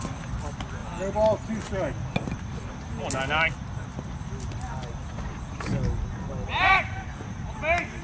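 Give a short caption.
Short shouted calls from young players and spectators around a youth baseball diamond, several separate high-pitched shouts with pauses between them, over a steady low outdoor rumble.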